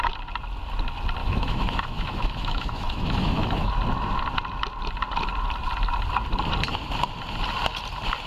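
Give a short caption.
Mountain bike rolling fast over a dirt forest trail: steady rumble and rattle of tyres and frame on the rough ground, with wind buffeting the microphone and a few sharp knocks over bumps.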